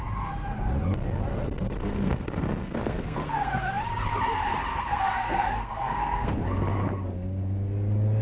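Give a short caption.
Inside the cabin of a 1992 Eunos Roadster fitted with a 1.6-litre B6ZE four-cylinder, the engine revs up and down repeatedly through a drift while the tyres squeal and skid.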